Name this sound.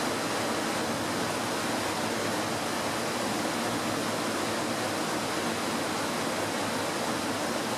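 water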